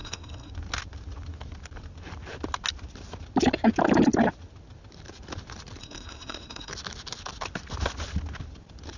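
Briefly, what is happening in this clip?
Rustling, scraping and small clicks of a diamond painting canvas being handled and cut with scissors.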